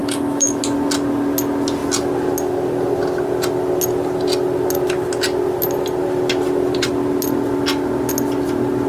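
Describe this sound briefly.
A cordless power tool with a socket running in over a dozen short bursts as the oil pan bolts come out.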